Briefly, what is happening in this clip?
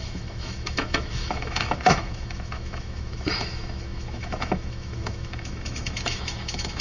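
Fingers tapping the pads and buttons of a light-up pad-grid MIDI controller: irregular soft clicks and taps.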